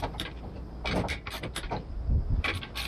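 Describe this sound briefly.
Torque wrench ratcheting on the beadlock ring bolts of an off-road wheel as they are tightened to 16 foot-pounds in a crisscross pattern.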